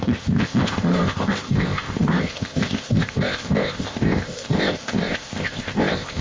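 Dogs growling during a game of tug-of-war over a toy, a fast, uneven string of short low growls.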